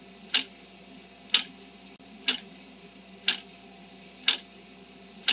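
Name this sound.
clock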